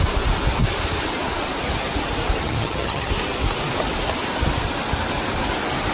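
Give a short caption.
Steady rushing of a waterfall pouring into a rock pool.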